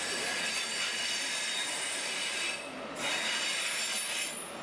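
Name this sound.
train wheels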